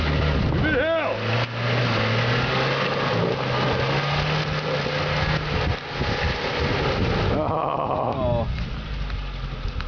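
Suzuki Samurai's four-cylinder engine working at steady revs as it crawls up a steep dirt slope, over a steady rush of noise; the engine tone fades about six seconds in.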